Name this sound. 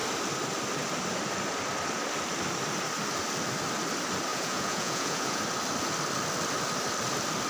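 stream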